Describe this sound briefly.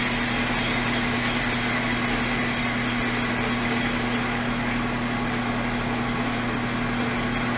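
Grizzly horizontal metal-cutting bandsaw running steadily as its blade cuts through a short 1.5-inch steel tube with a welded-in bung, almost solid steel.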